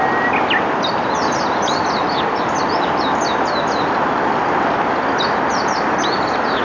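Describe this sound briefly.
Many small birds chirping in quick, high calls throughout, over a steady hum of distant road traffic.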